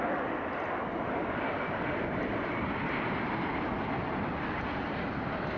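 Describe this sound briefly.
Jet airliner engines running at close range across several shots: rear-engined Delta jets climbing out and on a takeoff roll.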